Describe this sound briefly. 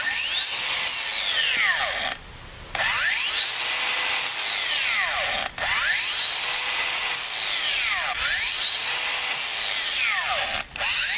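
Makita XGT GA005G 125 mm cordless brushless angle grinder with a cutting disc, cutting through steel square tubing.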